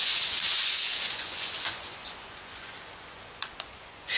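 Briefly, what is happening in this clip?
Hands rummaging in a wicker hamper packed with straw: rustling and crinkling, with a few sharp clicks and knocks as items are handled.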